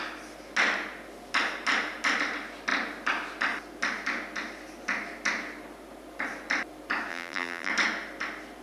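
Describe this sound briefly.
Chalk writing on a chalkboard: quick runs of taps and short scratchy strokes as figures and symbols go up, broken by pauses.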